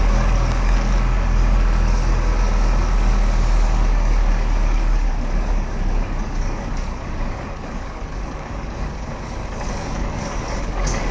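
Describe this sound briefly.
Engine and cabin noise of a bus driving slowly along a city street, heard from inside the cab, with a deep steady engine hum.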